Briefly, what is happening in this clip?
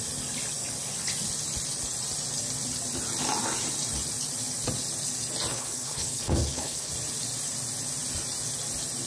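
Bathroom sink tap running steadily into the basin, with a few brief knocks and splashes as hands work in the water.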